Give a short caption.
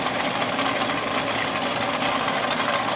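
Engine of a large self-propelled wheel trencher running steadily under load as it digs a drainage trench and lays corrugated drain tubing.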